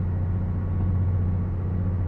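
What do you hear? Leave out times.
KiHa 75 diesel railcar running, its engine drone steady and low, with the pitch of the engine note stepping up and down several times as the power changes.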